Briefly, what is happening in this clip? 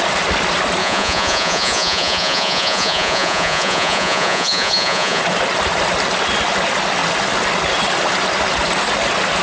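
Shallow forest stream running steadily over rocks and small cascades.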